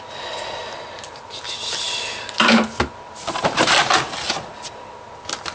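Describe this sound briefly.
Plastic toy packaging and trading cards being handled: scattered clicks, clacks and rustling, with a few louder bursts of crinkling.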